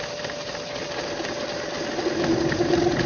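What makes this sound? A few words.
milling machine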